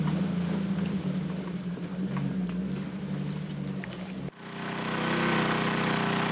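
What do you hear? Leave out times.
Off-road 4x4's engine revving and labouring up and down as it drives a rough forest track, with a few sharp knocks from the trail.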